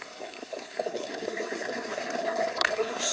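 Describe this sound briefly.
A scuba diver breathing through a regulator underwater.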